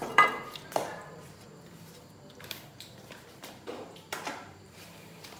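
Frying pans and chopsticks clattering on a gas stove: two sharp clanks in the first second, the first with a brief metallic ring, then a few lighter clicks and taps.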